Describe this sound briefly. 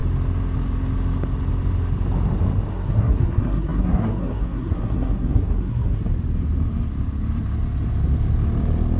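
BMW GS adventure motorcycle's engine running at an easy cruise, its pitch rising and falling gently with the throttle through the bends, under steady wind noise on the microphone.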